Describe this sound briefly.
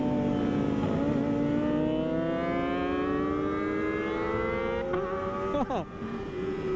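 Kawasaki ZX-25R's 250 cc inline-four running at high revs under way, heard from the rider's seat with wind rumble on the microphone.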